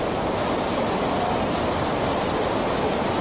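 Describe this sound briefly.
Steady rushing of a shallow river running over stones.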